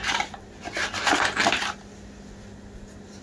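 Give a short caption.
Gloved hands sliding a paper card out of a cardboard box and handling it.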